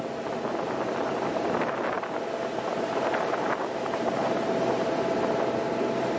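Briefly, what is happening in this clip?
Passenger shuttle boat's engine running steadily at cruising speed, a constant drone with a few held tones, mixed with wind and water rush.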